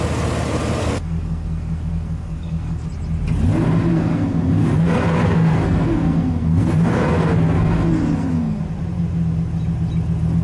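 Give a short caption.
Chevrolet Silverado 2500HD's 6.0L gas V8 running at a steady idle under a loud, even hiss.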